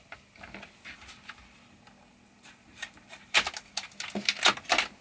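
Stiff plastic blister packaging being opened: scattered crackles and snaps, growing louder and denser for the last two seconds or so.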